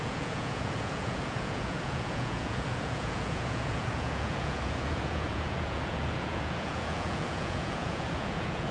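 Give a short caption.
Steady rush of turbulent river water flowing below a dam: an even, unchanging hiss.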